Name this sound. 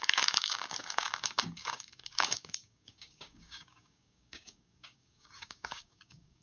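foil wrapper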